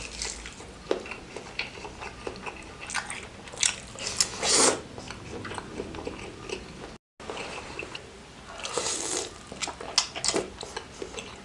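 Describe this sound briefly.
Close-miked eating sounds: a man biting and chewing mouthfuls of meat-filled bakso meatball and noodles in spicy soup, with many short wet mouth clicks and smacks.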